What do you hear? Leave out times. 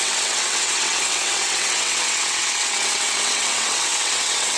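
Reciprocating saw (Sawzall) running steadily as its blade cuts through a hammered-in anchor that holds a pool pump's base down.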